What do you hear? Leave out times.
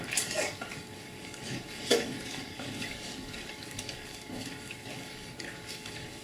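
Fluffy shaving-cream slime being kneaded and pulled by hand, giving faint sticky crackling and squishing with a few sharper snaps scattered through.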